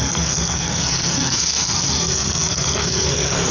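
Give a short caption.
Insects droning on one steady high pitch, with a few faint rustles in dry leaf litter.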